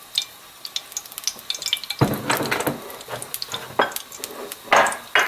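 Cooking oil heating in a pan, crackling with fine pops, while a metal spoon clinks and knocks against the pan and stove; the loudest knocks come about two and four and a half seconds in.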